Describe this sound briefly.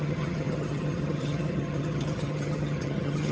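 A steady mechanical hum.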